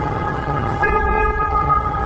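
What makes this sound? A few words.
car horn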